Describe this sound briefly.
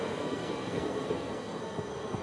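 NS ICM 'Koploper' electric intercity train passing along the platform: a steady rumble of wheels on the rails with a faint clatter.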